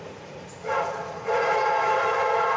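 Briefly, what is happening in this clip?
A Norfolk Southern freight train's lead diesel locomotive sounds its air horn in two long blasts.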